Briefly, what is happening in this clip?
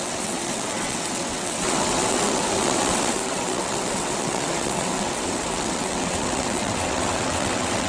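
Steady rushing noise, wind on the microphone mixed with the low rumble of an electric commuter train car rolling slowly along the depot tracks.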